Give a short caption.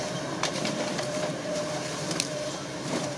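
JCB JS200 LC excavator's diesel engine and hydraulics running steadily under load with a steady whine, as the log grapple works.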